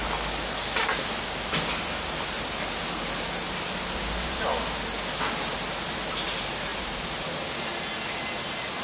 Einde avondklok210428 22h00
The end of the Corona curfew at 22h00, as recorded in the city of Groningen (Tuinbouwdwarsstraat/Klein Vaticaan) at the 28th of April 2021.
Het einde van de Corona-avondklok om 22:00, opgenomen in de stad Groningen (Tuinbouwdwarsstraat/Klein Vaticaan) op 28 april 2021.
church-bell, field-recording, tijd